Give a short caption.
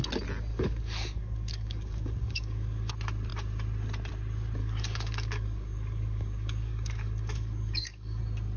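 Scattered metal clinks, knocks and scrapes from a steel floor jack and its handle being positioned and fitted, over a steady low hum.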